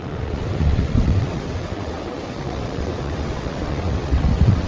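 The Trevi Fountain's water cascading over its rocks into the basin: a steady rushing hiss. Low gusts of wind on the microphone about a second in and near the end.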